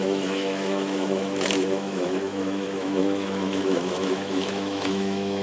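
Petrol rotary lawnmower engine running steadily, with a brief hiss a little under two seconds in.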